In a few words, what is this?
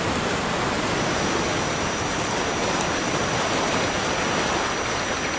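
ocean waves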